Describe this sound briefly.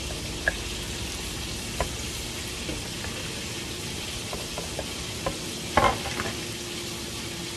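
Oil frying with a steady sizzle and a faint steady hum under it. A few light clicks and knocks come in.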